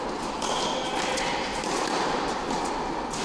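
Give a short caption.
Tennis balls struck by a racket during groundstroke practice.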